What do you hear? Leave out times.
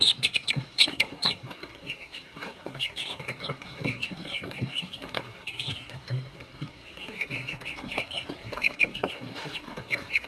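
A brooder full of 30-day-old chicks peeping and chirping, many short high calls overlapping.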